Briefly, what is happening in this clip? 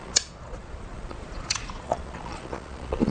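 A person chewing and biting mouthfuls of food close to the microphone, with many short sharp clicks.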